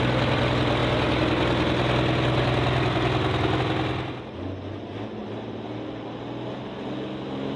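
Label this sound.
tractor engine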